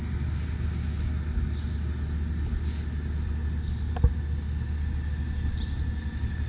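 Outdoor ambience: a steady low rumble with faint, short high bird chirps that fall in pitch every second or two, and a single sharp click about four seconds in.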